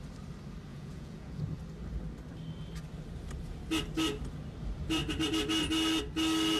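Car horn honking: two short toots about four seconds in, then a quick run of toots and one longer blast near the end, over the low rumble of the car driving.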